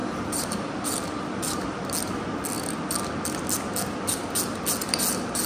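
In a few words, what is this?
tap wrench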